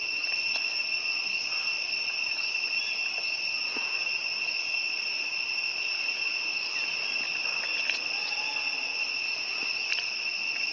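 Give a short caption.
Steady insect chorus.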